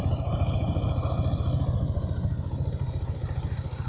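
Single-cylinder diesel engine of a two-wheel power tiller chugging steadily under load as it pulls the tiller through the soil. It grows slightly fainter as the machine moves away.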